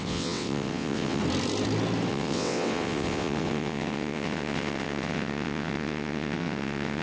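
1954 Ferguson TO-30 tractor's Continental four-cylinder gasoline engine running. Its speed rises over the first three seconds, then holds steady at the higher speed.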